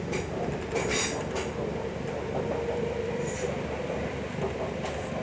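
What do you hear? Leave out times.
MTR Kwun Tong Line C-train running along the track, heard from inside the carriage.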